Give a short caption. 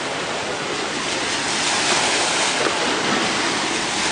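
Small sea waves washing onto a sandy beach: a steady rush of surf.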